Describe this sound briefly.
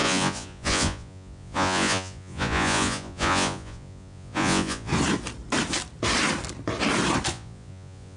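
A cat scratching and digging in cat litter in a litter box.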